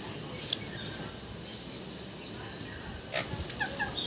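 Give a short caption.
Pet parrot calling: scattered short whistles and downward-sliding chirps.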